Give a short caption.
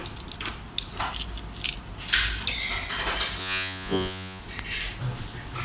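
Pencil scratching on paper in short scribbling strokes as part of a drawing is coloured in, with scattered clicks and knocks of things handled on a desk.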